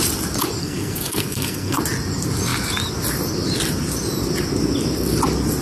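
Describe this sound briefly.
Irregular soft ticks and scuffs of plastic sandals stepping on dry ground, twigs and dead leaves.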